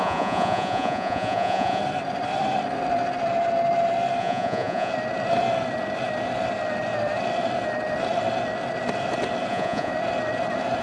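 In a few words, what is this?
electric motor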